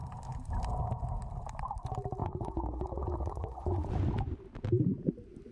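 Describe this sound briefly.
Underwater camera audio: a low, muffled rumble of water moving against the submerged camera housing.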